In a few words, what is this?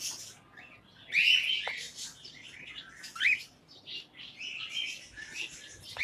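cockatiel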